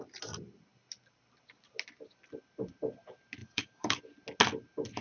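Irregular clicks and knocks of metal hand tools, flush cutters and a wire stripper, being handled, snipped and set down on a plastic cutting mat. The clicks come thickest in the last few seconds.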